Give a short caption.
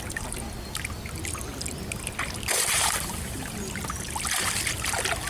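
Pond water splashing as a cast net is gathered and lifted out of the water.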